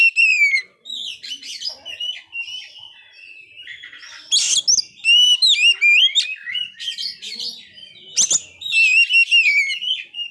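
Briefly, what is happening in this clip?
A male Oriental magpie-robin (kacer) singing without a break: fast, varied whistled phrases with short pauses between them, and several sharp cracks among the phrases.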